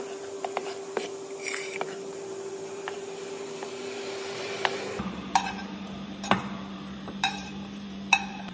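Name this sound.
plate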